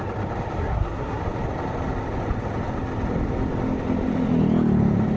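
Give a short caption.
Honda CG 160 Start motorcycle's single-cylinder four-stroke engine running at a steady road speed, mixed with wind and road noise on the helmet-mounted microphone.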